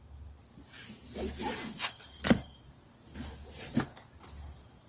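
Tarot cards being handled: a stretch of papery shuffling and sliding, then a sharp tap about two and a half seconds in and a lighter rustle and tap about four seconds in.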